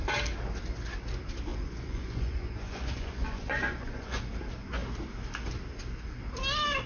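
A cat meowing: a couple of short, faint calls, then a clearer meow near the end that rises and falls in pitch.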